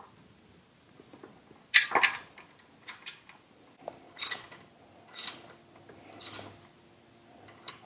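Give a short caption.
Handling of a motorcycle front fender and its fixings at the fork: scattered knocks and clicks.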